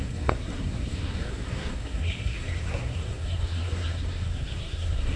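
Songbirds chirping in short, scattered calls over a steady low rumble, with a single sharp click about half a second in.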